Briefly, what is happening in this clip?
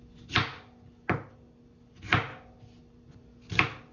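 Chef's knife chopping perilla leaves and onion on a wooden cutting board.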